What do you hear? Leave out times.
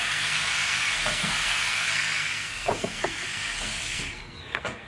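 CNC mill drilling a 3/4-inch through hole in an acrylic block.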